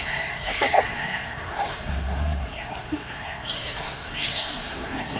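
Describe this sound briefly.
Domestic ducks quacking and calling in short, irregular bursts.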